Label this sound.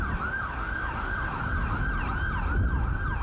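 siren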